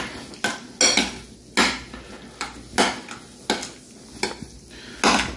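A metal spoon clinking and scraping against a ceramic bowl as it mixes rice with fried egg, soy sauce and sesame oil. There are about a dozen irregular clinks, roughly one every half second.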